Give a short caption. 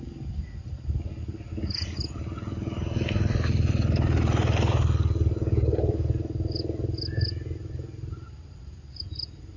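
Crackling and rustling of dry leaf litter as a baby monkey scrambles through it.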